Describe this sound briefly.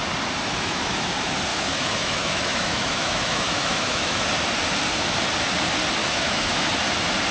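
Small man-made waterfall cascading down stone steps and over rocks into a shallow stream: a steady rush of falling water.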